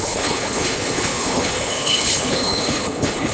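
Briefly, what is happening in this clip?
DE11 diesel-hydraulic shunting locomotive rolling through yard trackwork.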